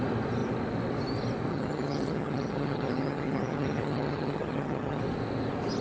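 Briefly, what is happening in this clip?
EMD diesel-electric locomotive engines running steadily with a low, even rumble that slowly grows a little fainter. Small birds chirp over it.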